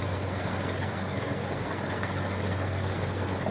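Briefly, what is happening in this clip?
Kubota SR40 combine harvester running at working speed while cutting rice, a loud steady mechanical din with a strong low hum.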